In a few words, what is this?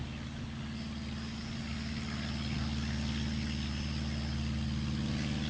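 airplane engine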